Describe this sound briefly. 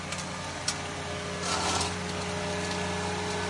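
Ferrari Cromo K40 RS compact tractor's diesel engine running steadily while driving its rear-mounted flail mower through grass, with a few sharp clicks.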